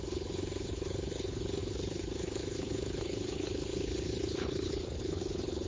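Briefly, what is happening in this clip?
Motorcycle engine running steadily at low road speed, with tyre and wind noise as the bike is ridden over a rough, rutted dirt road.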